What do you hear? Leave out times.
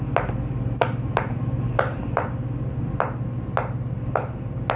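Rainbow silicone pop-it fidget toy being popped by hand.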